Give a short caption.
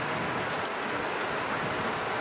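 Heavy rain pouring down onto roofs and waterlogged pavement: a steady, dense hiss that does not let up.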